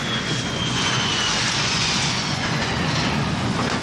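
Steady drone of airliner jet engines heard inside the passenger cabin, with a faint high whine that slowly drops in pitch.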